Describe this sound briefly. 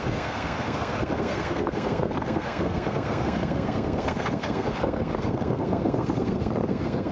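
Steady rushing wind noise on the microphone over a parked truck's diesel engine running.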